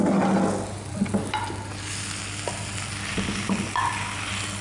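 A metal spoon stirring and scraping Brussels sprouts in a frying pan of browned butter, with a burst of stirring and sizzling in the first second. After that comes a faint sizzle with several sharp clicks of the spoon against the pan.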